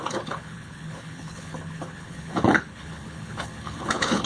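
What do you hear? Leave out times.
Plastic packaging rustling and crinkling in irregular bursts as it is handled, over a steady low hum.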